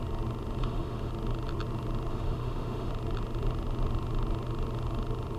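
Steady low room hum with a few faint short clicks spread through it.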